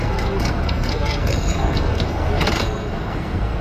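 Metal spoon clinking rapidly against a small glass as tea is stirred, with a louder run of clinks near the end, over a steady low rumble of street traffic.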